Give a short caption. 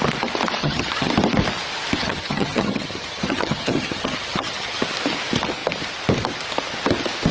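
Steady rain falling on leaves and grass stems, with many separate drops striking close by.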